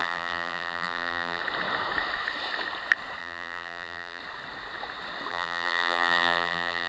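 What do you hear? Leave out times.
Small sea waves breaking and washing up a pebble beach.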